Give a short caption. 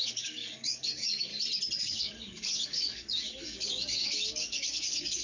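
A small caged flock of lovebirds, peach-faced lovebird mutations and Fischer's lovebirds, chattering constantly with shrill, rapid chirps. The chatter swells and fades in waves.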